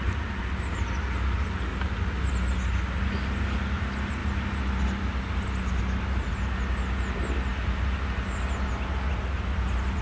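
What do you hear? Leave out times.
Steyr tractor's diesel engine running steadily under load as it pulls a three-furrow reversible plough, a constant low drone.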